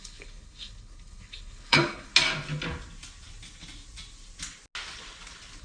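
Metal tool clanking and tapping against an LS engine block in a boring machine's fixture as it is shimmed and set up, with light ticks and two sharp knocks close together about two seconds in.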